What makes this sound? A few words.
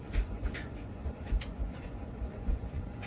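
screwdriver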